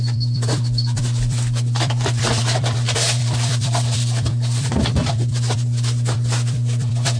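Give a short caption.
Soft rustling, scraping and small taps of a cotton sock being stretched and wrapped around a piece of cardboard by hand.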